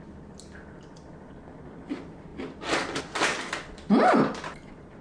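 A click and about a second of crunching as a crunchy chocolate-coated panda biscuit is bitten and chewed, then a short hummed 'mm' from the eater about four seconds in.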